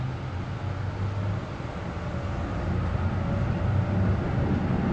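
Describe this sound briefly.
Moderus Beta MF24AC low-floor tram running, heard from inside the passenger compartment.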